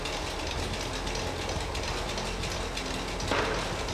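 Cashew cutting machine running: a steady mechanical hum with rapid fine clicking from its gear and blade mechanism.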